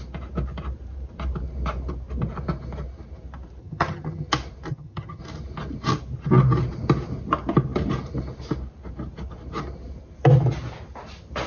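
Fingers rubbing and scraping at the damp label and adhesive on a plastic ketchup bottle: quiet, irregular scratching with small clicks, and a louder knock about ten seconds in.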